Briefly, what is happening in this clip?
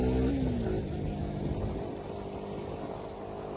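Suzuki Raider R150's single-cylinder four-stroke engine accelerating through the gears.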